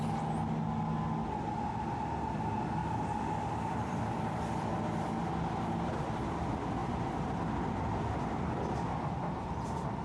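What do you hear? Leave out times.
Kawasaki C151 electric train running on the line, its traction motors giving steady humming tones over the rumble of the wheels.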